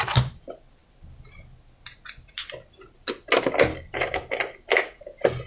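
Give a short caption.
A screwdriver drives in the screw of a small petrol generator's plastic air filter cover. First come scattered clicks and knocks of handling.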